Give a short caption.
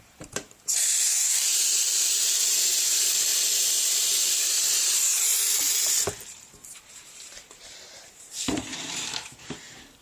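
Kitchen tap running to rinse salad greens.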